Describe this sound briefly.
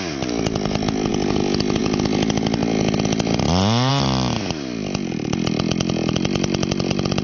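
Two-stroke chainsaw revving up and cutting the felling notch into a standing pine trunk at full throttle, its pitch dipping and recovering as the chain bites.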